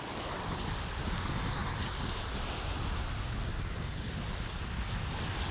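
Wind buffeting the microphone in a heavy, fluttering low rumble, over the steady wash of surf on the beach.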